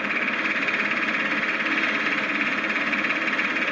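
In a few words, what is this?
hiss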